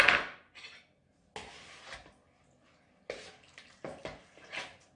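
A sharp clink of kitchenware at the very start, then intermittent wet squelching and scraping as chopped raw chicken is stirred with yogurt and tikka curry paste in a glass mixing bowl.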